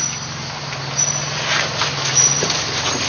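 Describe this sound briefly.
Outdoor ambience: insects chirring steadily, with short bird chirps and whistles.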